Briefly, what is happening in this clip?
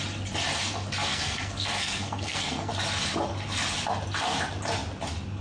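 Apple juice poured from a carton through a funnel into a demijohn, running and splashing unevenly as it fills the jar.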